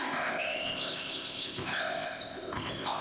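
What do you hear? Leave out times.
A voice going almost without a break, echoing in a large gymnasium, over a basketball bouncing on the hardwood floor.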